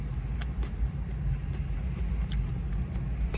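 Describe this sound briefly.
A plastic fork scraping and tapping in a foam takeout container now and then, with eating sounds, over a steady low rumble inside a car.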